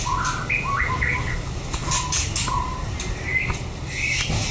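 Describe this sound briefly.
White-rumped shama singing: a long run of quick, varied whistled notes and glides, broken by bursts of sharp high clicks, over a steady low hum.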